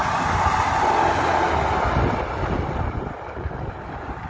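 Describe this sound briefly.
Engine of a small tracked rice-carrying crawler running.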